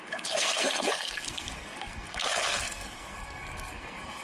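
Two short splashes of water, about half a second and two and a half seconds in, over the steady rush of a river.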